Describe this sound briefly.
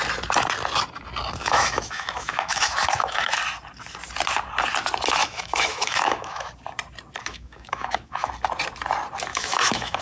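Paper and card packaging rustling and crinkling as a coiled charging cable is slid out of its paper wraps, with irregular small clicks and scrapes from handling.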